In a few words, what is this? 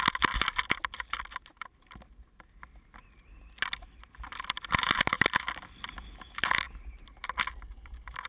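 snow sliding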